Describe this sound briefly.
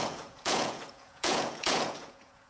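CZ 52 pistol firing 7.62x25mm Tokarev rounds.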